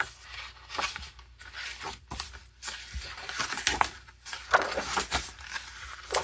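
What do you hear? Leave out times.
Sheets of a 6x6 double-sided paper pad being flipped over by hand: quiet, irregular paper rustles and swishes as each page turns.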